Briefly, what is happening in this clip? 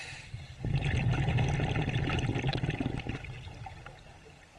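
Scuba diver breathing through a regulator underwater, heard through the camera's housing. Each inhale is a short hiss.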